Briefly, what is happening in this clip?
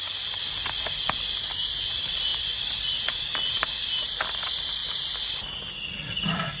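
Insects chirring in a steady high drone, with scattered faint clicks.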